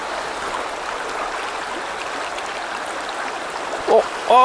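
Mountain stream running steadily over rocks, an even rushing sound. A man's short vocal exclamation breaks in about four seconds in and again just at the end.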